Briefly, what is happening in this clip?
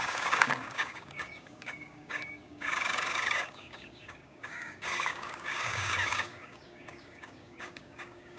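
Toy RC six-wheel monster truck's electric drive motors and gearboxes whining steadily as it tows a loaded trolley over paving stones.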